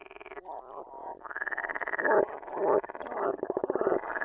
Utena, Lithuania, frogs chorus on hydrophone
very special season of the year. green beasts are everywhere, so let's listen to their chorus. hydrophone recording.